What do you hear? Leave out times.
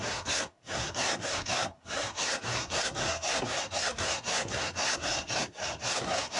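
Hand saw cutting through a wooden board in quick, even back-and-forth strokes.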